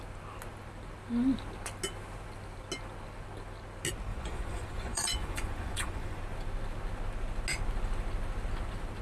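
Metal fork clinking on ceramic dishes while eating: scattered light ticks, a quick cluster of clinks a little past halfway, and one sharper clink near the end as the fork meets the egg dish.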